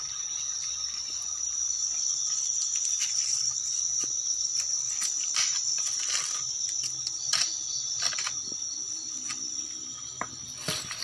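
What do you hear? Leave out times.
Insects chirring steadily in a high-pitched continuous drone. A few sharp knocks cut in.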